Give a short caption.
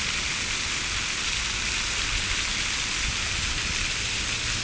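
Fountain jets splashing down steadily into the pool, a continuous hiss of falling water, with wind rumbling on the microphone.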